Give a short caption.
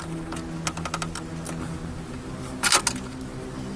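Small clicks and taps of a precision screwdriver and tiny screws as the old CPU fan of an HP 250 G5 laptop is unscrewed and lifted out.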